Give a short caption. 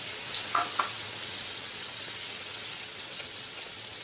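Onion-tomato masala sizzling in a hot non-stick kadhai as freshly added tomato purée is stirred into the browned onions with a silicone spatula: a steady frying sizzle.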